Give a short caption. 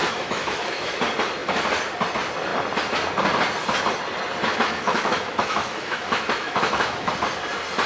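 Long freight train of container and tank wagons rolling past close by, its wheels clicking steadily over rail joints.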